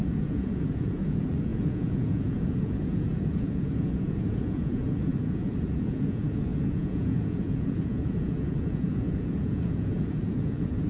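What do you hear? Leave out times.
Steady low cabin rumble of a Boeing 787-8 Dreamliner in descent, engine and airflow noise heard from a seat over the wing.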